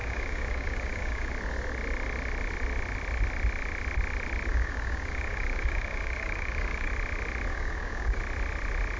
a late evening recording of a European nightjar (or common goatsucker). It was flying from one grove to another and continuing its call. away in the distance someone tormenting a chainsaw. dogs barking (roland r-07)